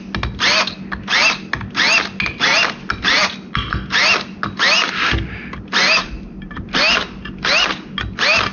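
Yellow DeWalt cordless drill run in short trigger pulses, about two a second, each a brief whine rising in pitch as the motor spins up, while it takes the sharp edges off the holes in a machined metal plate.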